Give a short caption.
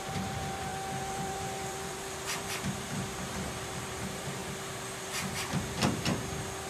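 DMC DL8TH CNC turning center running a peck-drilling cycle: a steady whine from the spindle and drives over a low rumble, with a few sharp clicks from the cut.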